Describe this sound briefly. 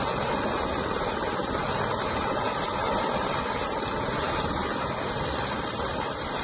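AS350 Écureuil-type firefighting helicopter hovering low while it refills its slung water bucket from a tank. Its rotor and turbine run loud and steady, with a high turbine whine over the rotor noise.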